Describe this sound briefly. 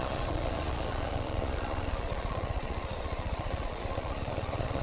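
Yezdi Scrambler's single-cylinder engine running steadily, a rapid low pulsing of its firing strokes.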